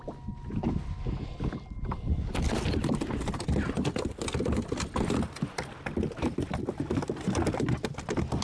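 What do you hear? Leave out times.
A fast, irregular run of knocks and clatter on a jet ski's fibreglass deck as hands grab and handle gear.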